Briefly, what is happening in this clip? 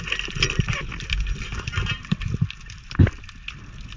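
Underwater sound picked up through a camera housing: a muffled, uneven rumble of moving water with a faint crackle and scattered small clicks.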